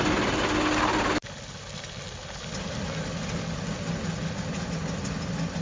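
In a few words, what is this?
truck engine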